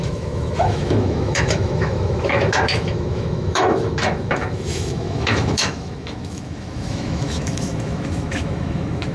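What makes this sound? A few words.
footsteps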